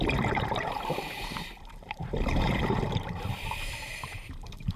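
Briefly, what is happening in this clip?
Scuba regulator exhaust heard underwater.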